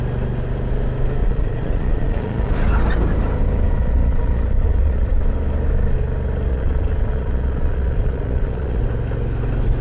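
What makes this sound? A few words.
motorcycle engine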